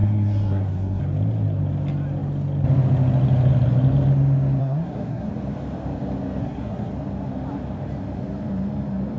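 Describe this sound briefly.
Personal watercraft engines running on open water, their pitch rising and falling as the riders throttle through turns.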